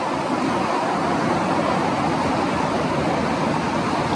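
Steady wind noise, an even rush with no distinct events.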